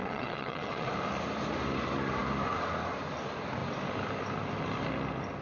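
Steady noise of distant road traffic, city background noise, which cuts off abruptly near the end.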